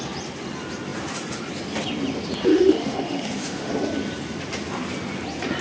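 Domestic pigeons cooing quietly, with low coos about two and a half seconds in and again a second or so later.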